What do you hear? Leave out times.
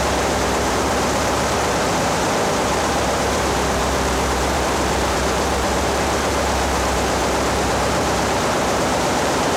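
Loud, steady machinery noise of a ship's engine room, a dense din with a strong deep hum underneath.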